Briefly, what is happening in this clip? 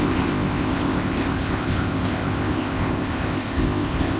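A steady low rumble of background noise with no clear beginning or end.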